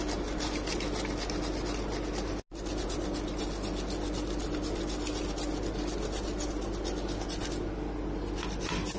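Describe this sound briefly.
Green bell pepper being grated on a stainless steel box grater.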